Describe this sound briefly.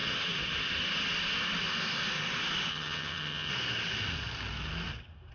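Multi-engine modified pulling tractor running at full power as it drags the weight sled, a loud steady roar.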